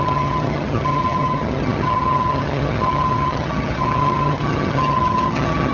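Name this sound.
backup alarm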